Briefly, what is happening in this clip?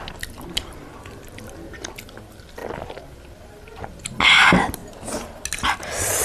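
People chewing spicy instant noodles, heard close up as many small clicks and smacks of the mouth.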